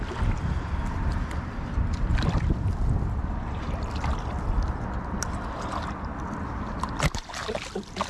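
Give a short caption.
Wind rumbling on the microphone over lapping water.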